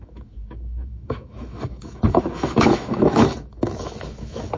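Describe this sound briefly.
Paperboard product packaging handled and opened by hand: scattered scrapes, rubs and light taps of cardboard in bursts.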